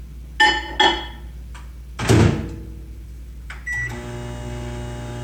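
Cuckoo microwave oven being loaded and started: two short clinks as a dish is set inside, the door shut with a thump a little after two seconds, a short beep, then the oven's steady running hum for the last couple of seconds.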